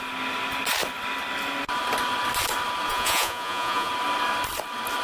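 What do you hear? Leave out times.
Electric arc welding on steel square tubing.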